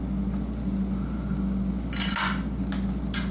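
Small bench vise being tightened on a wire: one sharp metal clink of the vise handle about two seconds in, then a few lighter clicks, over a steady low hum.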